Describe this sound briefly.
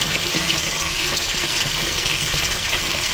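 Water running steadily, the even trickle and rush of a small stream.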